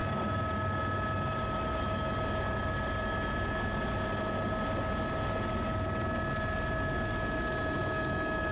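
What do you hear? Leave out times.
Helicopter heard from inside its cabin on the approach to land: steady turbine and rotor noise, with a constant high whine over a low rotor beat.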